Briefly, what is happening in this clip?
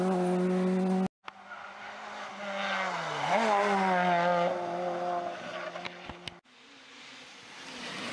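Rally cars' engines at high revs through a tight bend, three cars in turn, the sound cutting off suddenly between them.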